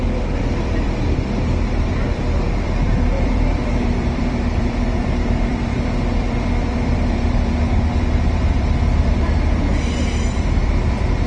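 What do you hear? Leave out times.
Freight train of bogie hopper wagons rolling past on curved track: a continuous low rumble of wheels on rail with a faint steady hum.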